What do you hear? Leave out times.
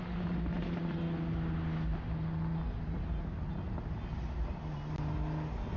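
Mazda CX-9 engine heard from inside the cabin, running steadily while the car stands on the sand.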